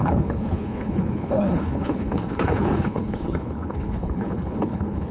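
Two short knocks in a small open boat, about two and a half seconds apart, over a steady rushing background.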